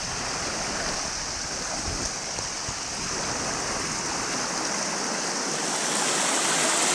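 Steady rushing of stream water, with wind rumbling on the microphone until about five and a half seconds in.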